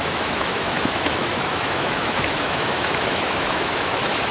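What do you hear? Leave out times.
Steady rain, an even hiss of rainfall without let-up.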